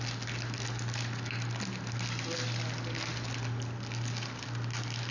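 Plastic snack-cake wrapper crinkling and crackling as it is handled and torn open by hand, a dense run of small rapid crackles, over a steady low hum.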